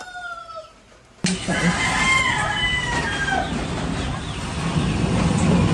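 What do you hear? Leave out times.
Chickens and a rooster calling in the background.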